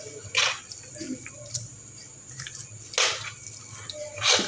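Wet squelches of raw goat tripe (ojri) being pulled and rubbed by hand against a steel sink to strip off its inner skin: three short ones, about half a second, three seconds and four and a half seconds in, with small wet ticks between.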